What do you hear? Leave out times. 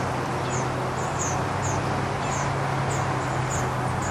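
Many short, high chirps from small birds, scattered throughout, over a steady low hum and outdoor background noise.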